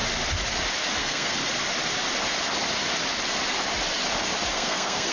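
Waterfall: water rushing down the falls in a steady, even roar of noise.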